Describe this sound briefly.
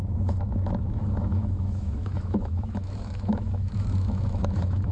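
Fat bike riding a rough dirt singletrack, picked up by a camera mounted low beside the front tyre: a loud steady low hum from the knobby tyre rolling, with frequent knocks and rattles over bumps and stones.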